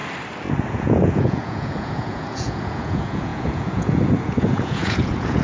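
Wind buffeting the microphone in gusts that start about half a second in, over the steady rush of a fast river.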